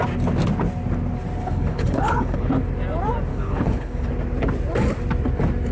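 Goats crammed inside a car bleating: a string of short, high calls, several hooking upward in pitch, over a steady low engine hum.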